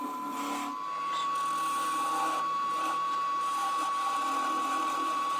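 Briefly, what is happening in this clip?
Small wood lathe running with a steady high whine while a turning tool cuts a thin wooden spindle, the cut scraping on and off.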